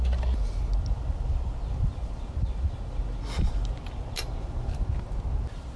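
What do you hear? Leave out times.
Handling noise on the microphone.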